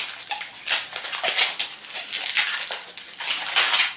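A 160 latex twisting balloon rubbing against itself and the fingers as it is twisted by hand into small bubbles, in a series of irregular strokes.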